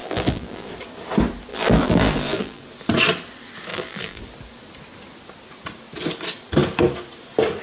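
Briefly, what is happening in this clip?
Sealed hobby boxes being slid out of a cardboard shipping case and set down on a table: irregular scrapes, rustles and knocks.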